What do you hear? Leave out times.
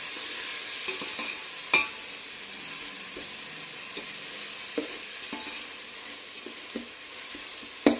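Chopped tomatoes and onions sizzling in oil in a metal pot as they fry down until soft, the sizzle slowly growing quieter. A metal ladle stirs them, knocking sharply against the pot now and then.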